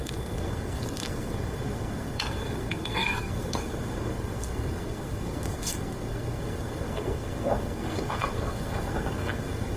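Metal fork clinking against a glass bowl of sauced rotini pasta: one sharp clink about two and a half seconds in and a few lighter taps after it, then quiet chewing of the soft macaroni.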